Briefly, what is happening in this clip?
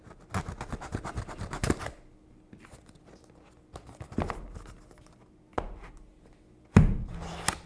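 Hands opening a smartphone's cardboard packaging: knocks as box parts are handled and set down, tearing and rustling of the paper seals and sleeves, in scattered bursts with quiet gaps.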